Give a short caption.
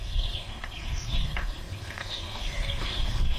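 Small birds chirping and singing.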